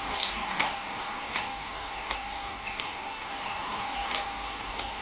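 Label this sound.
chewing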